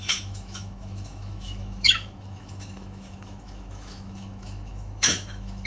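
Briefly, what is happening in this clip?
Budgerigars pecking seed from an open hand, with scattered small clicks and a few short chirps.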